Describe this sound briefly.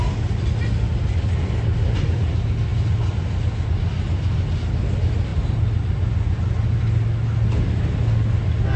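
Diesel locomotive engine drone growing louder as the train draws near.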